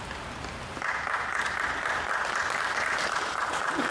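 Spectator applause breaking out suddenly about a second in, a dense run of hand claps.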